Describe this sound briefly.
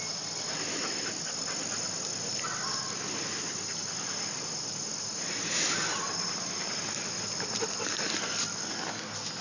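Crickets calling in a faint, steady, high-pitched chorus, with a few soft rustles and faint clicks over it.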